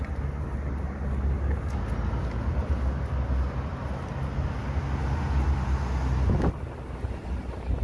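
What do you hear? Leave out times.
Wind rumbling and buffeting on the camera microphone.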